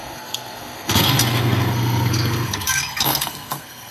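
A converted garage door opener motor starts suddenly about a second in and runs with a steady hum for under two seconds as it indexes the annealer's plate of brass cases. It stops with a quick burst of metallic clinks from brass cases and holders knocking.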